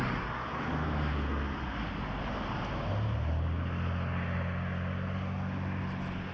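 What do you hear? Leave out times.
Road traffic passing close by: a steady rush of tyre noise with a vehicle engine's low drone.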